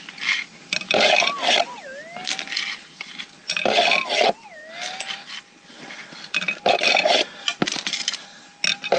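Metal detector (Minelab GPX 6000) holding its steady threshold tone, which swoops down and back up several times as a target passes the coil, while dirt and gravel are shaken and poured in a scoop in several short rattling bursts to isolate a small gold nugget.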